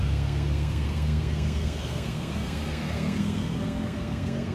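Street traffic: a nearby motor vehicle engine running with a steady low hum under general road noise.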